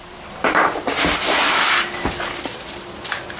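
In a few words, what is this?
concrete mix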